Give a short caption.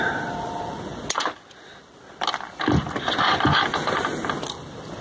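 Handling noise from hands working loose thermostat wires in a wall cavity.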